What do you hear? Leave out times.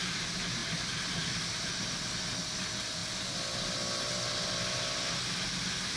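Motorcycle engine running steadily at riding speed under a heavy rush of wind on the on-board microphone, the engine note rising briefly a few times.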